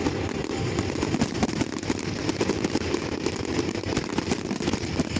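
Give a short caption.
Dense barrage of aerial firework shells bursting, a continuous run of overlapping bangs and crackles with no pause.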